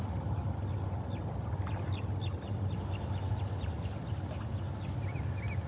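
Steady low rumble of wind buffeting the microphone, with small birds chirping in short rapid notes that grow busier in the second half.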